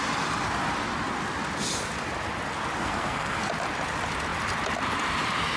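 Steady rushing noise of a bicycle rolling along an asphalt road, with two short double clicks about three and a half and four and a half seconds in.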